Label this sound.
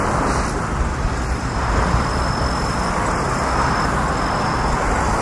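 traffic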